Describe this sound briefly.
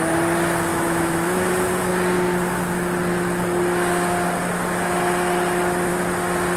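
RC Corsair model plane's motor and propeller heard from on board in flight: a steady hum over a rush of air.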